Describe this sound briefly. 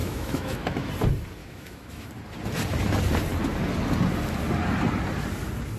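Car doors opening and thudding shut over steady street traffic noise, with three sharp knocks.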